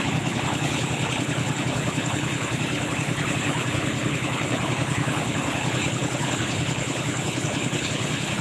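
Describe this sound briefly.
Engine-driven concrete mixer running steadily, its drum turning.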